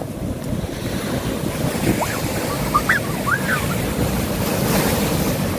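Rough storm surf breaking and washing over a rock breakwater, with wind buffeting the microphone; the wash surges louder about five seconds in.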